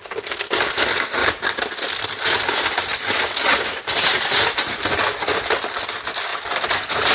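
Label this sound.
aluminum foil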